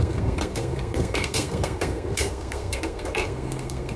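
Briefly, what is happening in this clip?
Irregular sharp clicks and snaps of plastic model-kit parts being nipped from the runner with side cutters, trimmed and pressed together, over a faint steady low hum.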